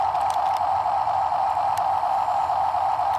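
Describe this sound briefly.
Small electric gear motors of a radio-controlled toy excavator whining steadily as it drives on its tracks and works its arm, with a few faint clicks.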